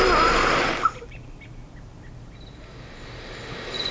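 Noise inside a moving car that cuts off abruptly about a second in, leaving a quiet hush with a few faint ticks.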